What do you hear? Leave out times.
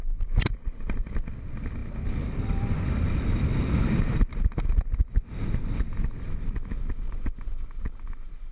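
Wind rushing on a chest-mounted camera's microphone, mixed with the hiss of sand under a bodyboard sliding feet-first down a sand dune.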